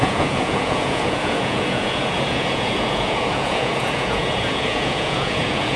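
Indian Railways passenger train coaches passing a station platform at speed: a steady rush of wheels on the rails.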